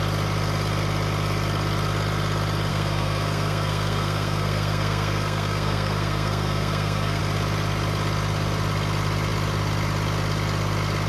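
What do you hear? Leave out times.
John Deere 5310 tractor's three-cylinder diesel engine running.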